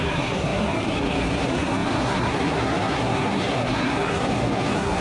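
Floodwater gushing through a concrete sluice gate and churning below it: a steady, unbroken rush of water.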